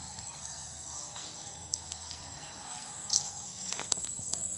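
Steady high-pitched insect trilling, with one short sharp chirp about three seconds in.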